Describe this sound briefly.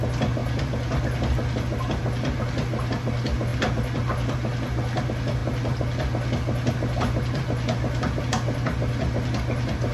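Kenmore Ultra Fabric Care top-load washing machine running: a steady low motor hum under an even wash of noise, with many small irregular clicks.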